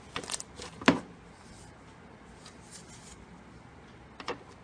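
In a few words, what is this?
plastic wrapping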